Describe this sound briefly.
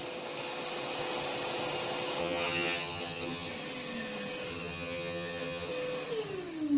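Einhell wet-and-dry shop vacuum switched on.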